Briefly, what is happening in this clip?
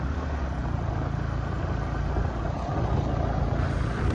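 Motorbike engine running steadily while riding.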